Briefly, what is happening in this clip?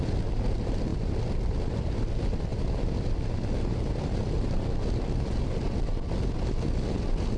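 Touring motorcycle riding at road speed: a loud, steady rush of wind buffeting the microphone over the drone of the engine.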